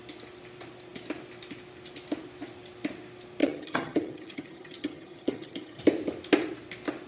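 Stylus pen tapping and scraping on an interactive whiteboard during handwriting: a string of irregular clicks, some sharper than others, over a steady hum.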